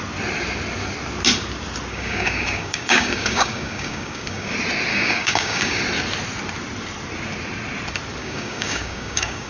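Leather knife sheath being handled: three sharp clicks about two seconds apart, with a few smaller ticks, as the press-stud of its retaining strap is worked open, and soft leather rubbing as the stag-handled hunting knife begins to slide out.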